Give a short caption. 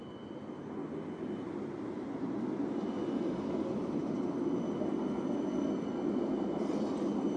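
Articulated low-floor tram passing close by.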